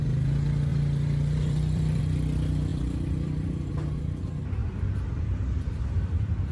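A motor vehicle's engine running close by over street traffic noise, a steady hum that starts suddenly and fades about four and a half seconds in.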